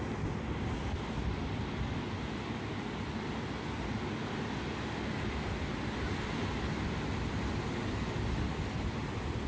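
Ocean surf breaking on a sandy beach, a steady wash of noise, with wind buffeting the microphone.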